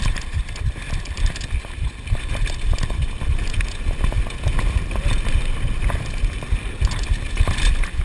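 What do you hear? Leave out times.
Kona Supreme Operator downhill mountain bike ridden fast down a dirt jump trail: tyres on loose dirt, with the bike rattling and many short sharp knocks over bumps and landings. Heavy wind rumble on the microphone.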